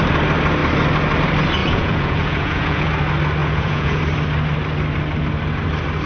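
Peterbilt dump truck's diesel engine idling steadily.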